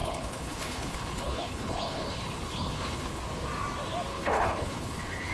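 Spotted dove cooing: a short rising note followed by a longer wavering coo, the phrase repeated about every one and a half seconds. A sharp knock about four and a half seconds in is the loudest sound, and faint high chirps from small birds come around the middle.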